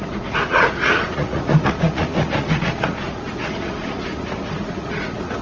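A bread knife sawing back and forth through a crusty round loaf: repeated rasping strokes with the crust crackling, loudest about half a second in.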